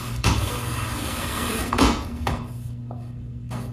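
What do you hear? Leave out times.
LEGO SPIKE Prime robot's drive motors whirring and its wheels rubbing as it drives across the competition mat, with plastic knocks as it is handled.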